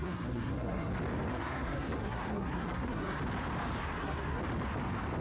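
Wind buffeting a phone's microphone: a loud, steady rush of noise, heaviest in the low end, with no breaks.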